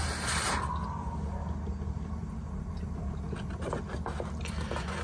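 Hiss of pressurized smoke-test air that cuts off about a second in, over a steady low hum, then a few light clicks as the plastic oil filler cap is handled.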